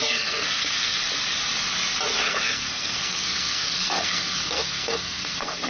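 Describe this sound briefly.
Green beans and pork stir-frying in a large metal wok, sizzling steadily.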